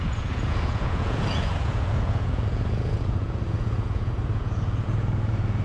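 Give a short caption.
Motorcycle engine running steadily while riding along the road.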